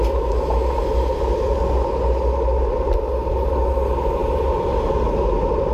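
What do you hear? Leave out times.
Road traffic heard from a moving bicycle.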